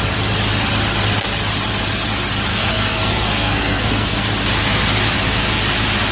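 Steady low machine hum from the TIG welding equipment, with one sharp click about a second in.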